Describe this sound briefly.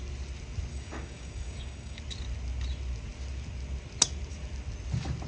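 Plastic wiring connectors and harness being handled by gloved hands: light rustling and small ticks over a low steady hum.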